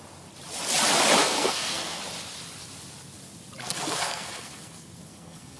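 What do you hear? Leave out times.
Small waves breaking gently on a sandy shore.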